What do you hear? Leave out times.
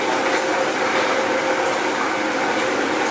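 Steady machinery hum and running water in a fish-processing room, with scattered clicks and clatter from the cutting tables.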